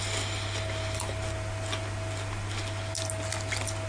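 A few faint clicks of someone chewing a potato crisp, mostly about three seconds in, over a steady low electrical hum in a quiet room.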